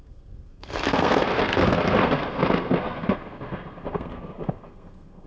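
Thunder from a close lightning strike: a sudden sharp crack about half a second in, crackling and then rumbling as it fades over several seconds.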